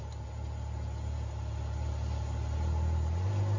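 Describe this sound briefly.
Ferrari F12berlinetta's V12 engine running at low revs while the car inches along, its steady drone shifting pitch in a couple of steps.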